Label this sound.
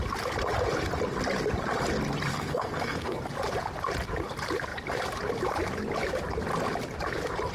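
water splashing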